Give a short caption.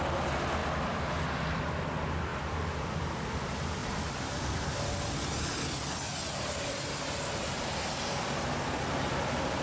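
2007 Toyota Tundra's 5.7-litre i-Force V8 idling steadily, with wind and handling noise on the microphone.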